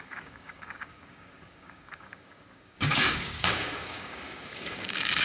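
Aerial firework shells heard from the launch barge: faint scattered crackles, then a sudden loud bang about two and a half seconds in with a second thump just after. A long hiss swells up near the end.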